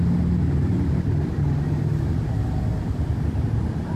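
Engine of an SUV driving slowly along the sand close by, a low steady hum.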